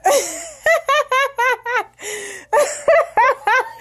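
A young girl laughing and squealing in quick, high-pitched bursts of excited delight.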